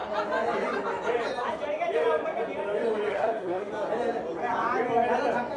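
Several people talking over one another, an indistinct chatter of voices with no single clear speaker.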